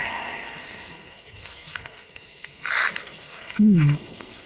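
Evening insect chorus: a steady, high-pitched drone. A brief rustle comes about two and a half seconds in.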